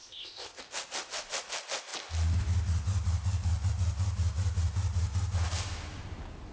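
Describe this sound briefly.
Outdoor rural ambience. Rhythmic high chirping comes first.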